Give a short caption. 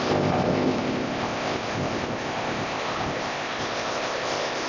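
Surf washing onto a sandy beach with wind buffeting the microphone: a steady rushing noise.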